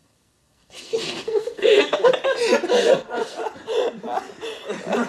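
Men laughing hard, breaking out suddenly about half a second in after a brief silence and going on in loud, uneven bursts.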